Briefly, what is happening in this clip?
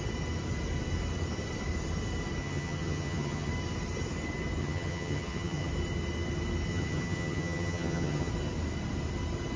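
Helicopter turbine engines running: a loud, steady roar with a high, even whine.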